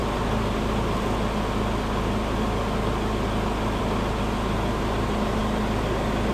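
Steady low hum with an even hiss inside a Ford Ranger's cabin, the truck running at a standstill.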